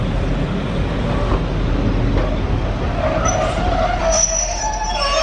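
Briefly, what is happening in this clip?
Railway passenger coaches of a steam-hauled train rolling past close by: a steady rumble of wheels on the rails with scattered knocks over the rail joints.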